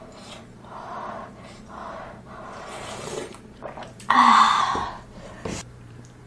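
Mouth sounds of chewing a spoonful of ramen and kimchi dumpling, coming about once a second. About four seconds in there is a loud sharp intake of breath, and near the end a light click.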